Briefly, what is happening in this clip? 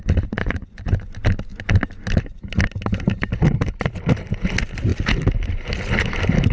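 Labrador retriever running and panting across grass, heard from a camera strapped at its collar: constant knocking, rubbing and jostling noise from the mount.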